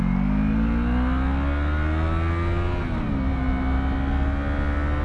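Yamaha YZF-R3's 321 cc parallel-twin engine pulling under acceleration, its pitch rising for about three seconds, then dropping sharply with an upshift and holding steady at cruising revs.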